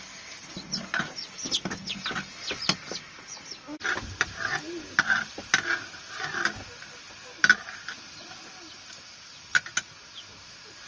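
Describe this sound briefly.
A long metal spoon stirring and scraping thick maize-flour porridge (dhido) in a metal pot, with irregular sharp knocks of the spoon against the pot.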